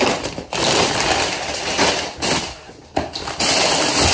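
Plastic grocery packaging and shopping bags rustling and crinkling as shopping is unpacked and handled, on and off with brief pauses.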